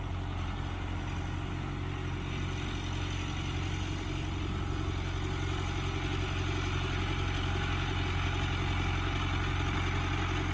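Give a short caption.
Case David Brown 990 tractor's three-cylinder diesel engine running steadily as the tractor drives closer, growing steadily louder.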